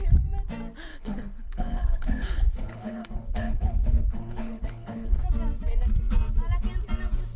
leioa bellas artes campa
friday, december 11th... some people drinking beer and singing in a warm afternoon in the CAMPA of the faculty.
songs by Xandra